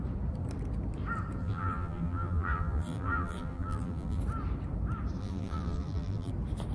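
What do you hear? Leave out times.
A crow cawing repeatedly.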